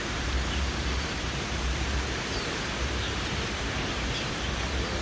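Steady outdoor background noise: a low rumble with an even hiss, and a few faint bird chirps.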